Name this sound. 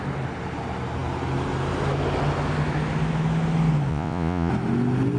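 car engine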